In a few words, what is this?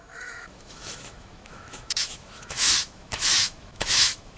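digging stick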